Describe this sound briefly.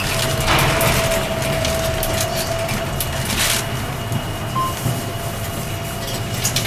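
Cabin of an electric trolleybus pulling into a station: a steady motor whine over a low running rumble.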